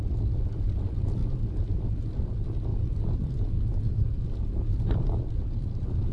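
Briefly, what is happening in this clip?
Wind rumbling on the microphone of a camera on a moving bicycle: a loud, steady low rumble.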